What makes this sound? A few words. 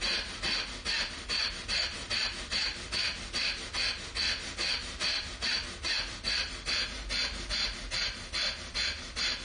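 breathing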